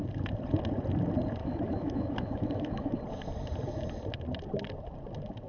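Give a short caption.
Muffled underwater sound of a scuba diver breathing through a regulator.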